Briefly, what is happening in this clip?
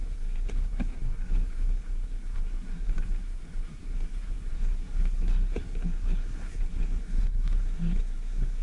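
Jeep Wrangler JK driving over sand, its engine and tyres making a steady low rumble, with a few short knocks as the vehicle goes over bumps.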